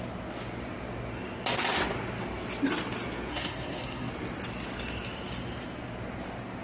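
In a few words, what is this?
kitchenware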